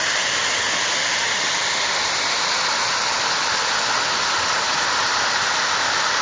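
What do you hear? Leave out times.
Decorative fountain jets spraying water upward and splashing back into their basins, heard as a steady hiss of falling water.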